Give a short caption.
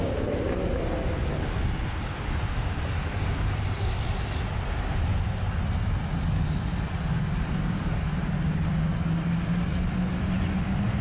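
Road traffic at an intersection: cars and trucks driving past, engines accelerating away, over a continuous low rumble of engines and tyres.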